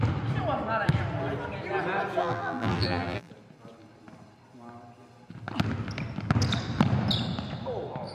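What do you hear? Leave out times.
Basketballs bouncing on a hardwood gym floor, many sharp knocks at an uneven pace, with short high sneaker squeaks and indistinct voices ringing in the large gym.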